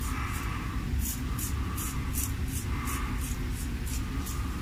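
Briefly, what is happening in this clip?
A 5/8 Sheffield (George Wostenholm) straight razor cutting through several days' stubble on lathered skin.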